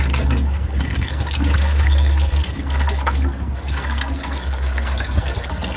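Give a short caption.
Used diesel engine oil pouring in a steady stream from the drain plug hole of a Ford 6.7 L Power Stroke oil pan and splattering onto the metal mesh grate of a drain pan.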